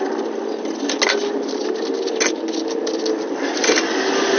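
Hand-handling noise from a leather-wrapped steering wheel being turned and worked: a few sharp clicks and taps, the loudest about a second in, over a faint steady background hum.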